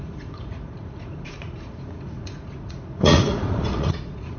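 A single loud knock against the table about three seconds in, with a short ringing clatter of dishes, amid a few faint clicks of eating.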